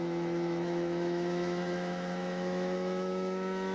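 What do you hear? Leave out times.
Race car engine heard from inside the cockpit under hard acceleration.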